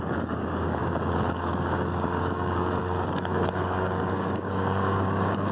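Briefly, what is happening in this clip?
Car engine running at a steady speed while driving, a constant hum.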